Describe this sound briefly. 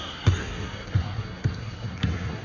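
Basketball being dribbled.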